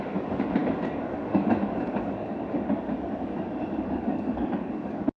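Bombardier R62A subway train running on the track, a steady rumble with irregular clacks and knocks of the wheels over rail joints. The sound cuts off abruptly near the end.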